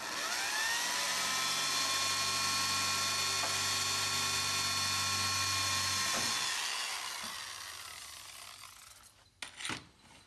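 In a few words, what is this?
power drill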